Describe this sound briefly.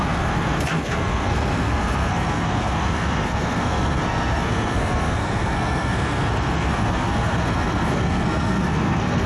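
Heavy rotator tow truck's diesel engine running steadily, working the boom hydraulics while lifting an overturned, loaded concrete mixer.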